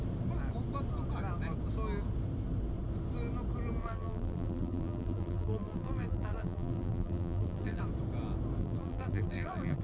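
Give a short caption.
Steady low drone of engine and tyre noise inside the cabin of a Fiat 500 1.2 cruising on an expressway, with a constant hum running under it.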